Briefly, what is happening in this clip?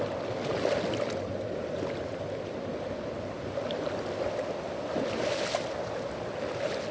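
Clear mountain stream water flowing and rippling over a shallow pebbly bed: a steady rushing noise.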